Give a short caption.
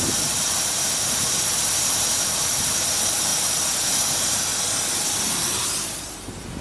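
Engine fitted with a GEET fuel processor idling, with a steady hiss.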